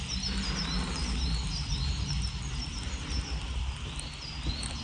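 Small birds chirping, a steady run of short high notes repeated several times a second with occasional rising calls, over a low steady rumble.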